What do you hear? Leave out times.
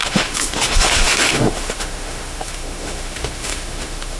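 Handling and movement noise from the person filming: scattered clicks and rustling.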